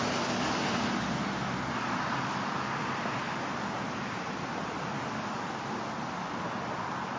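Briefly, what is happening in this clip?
Steady urban road traffic noise.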